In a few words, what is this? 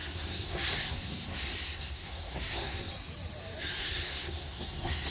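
steam locomotive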